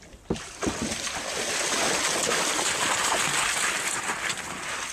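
Water splashing and sloshing against a canoe's hull, starting suddenly about half a second in and growing louder, with many small splashes through it.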